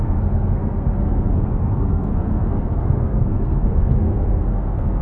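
Road and engine noise inside a moving car: a steady low rumble that cuts off suddenly near the end.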